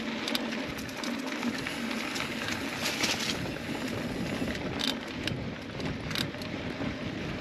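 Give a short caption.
Mountain bike riding over a dry dirt trail: steady tyre noise with frequent small clicks and rattles from the bike.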